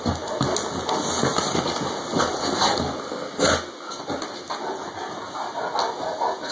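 A dog scrambling about on a bed, with rustling bedding and irregular bumps of its paws and body, and one louder thump about three and a half seconds in.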